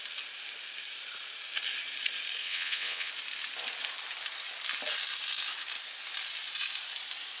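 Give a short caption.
Hokke (atka mackerel) fillets and a sausage sizzling and crackling on a wire grill net, with a few sudden louder spits.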